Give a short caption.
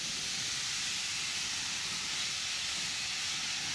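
Steam from the steam locomotive Norton Manor, a GWR Manor-class 4-6-0, hissing steadily and loudly as it billows around the carriages.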